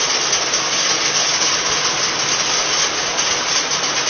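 Steady, even background hiss of room noise, with no distinct event standing out.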